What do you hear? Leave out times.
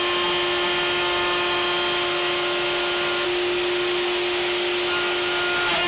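Table-mounted router running steadily under load, its motor giving a loud whine, while an oak workpiece is fed against a template-guided flush-trim bit, with a vacuum cleaner running alongside.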